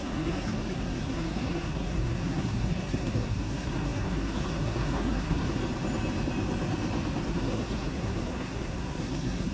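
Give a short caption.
Double-stack intermodal container freight train rolling past a grade crossing, a steady, unbroken noise of wheels on rail as the container cars go by.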